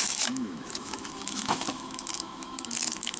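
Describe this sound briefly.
A foil trading-card pack being torn open and crinkled by hand, with irregular crackling rustles throughout.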